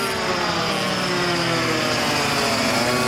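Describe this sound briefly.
Several small minimoto racing engines revving high, their pitch climbing as the bikes accelerate and dropping as they brake and pass by, with more than one engine heard at once.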